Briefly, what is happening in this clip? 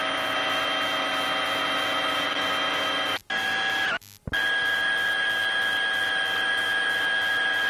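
Helicopter cabin noise: a steady turbine and gearbox whine made of several held tones over a rushing noise.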